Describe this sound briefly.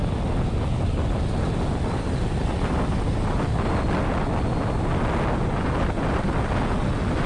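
Wind rushing over the microphone of a Kawasaki Ninja 650 motorcycle under way, with its parallel-twin engine running underneath.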